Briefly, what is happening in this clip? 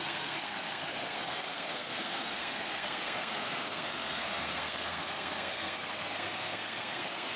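Waterfall and the fast, muddy torrent below it rushing in a steady, unbroken hiss of white water.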